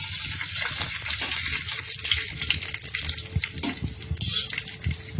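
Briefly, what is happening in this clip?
Mustard seeds, urad dal and chana dal sizzling in hot oil in a kadai, a steady hiss with fine crackling and a few sharper pops. A slotted spatula stirs them in the pan for a while.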